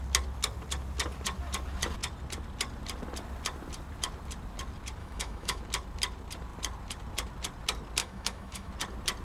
wind at Portland Marina 9.12.11
sailing masts in wind at Marina
Dorset, UK, 19 December 2011